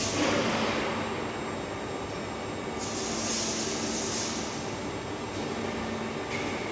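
Steady factory-floor machinery noise with a constant low hum, broken by two bursts of loud hissing: one at the start and one about three seconds in.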